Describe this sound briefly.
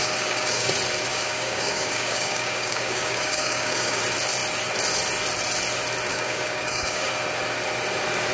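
Dyson Ball Multifloor vacuum cleaner running steadily through its bare hose wand, a constant motor tone under the airflow rush. Now and then there are brief bursts of hissing and rattling as rice, candy and rhinestones are sucked up the wand.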